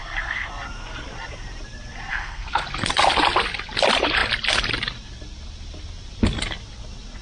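A hooked bass splashing and thrashing at the surface beside a kayak as it is brought in, in a burst lasting about two seconds that starts about two and a half seconds in. A single sharp knock follows a second and a half later.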